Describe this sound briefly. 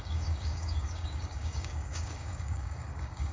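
Outdoor ambience: a steady high-pitched whine over a low rumble, with faint bird chirps. Scattered knocks and footsteps come through it.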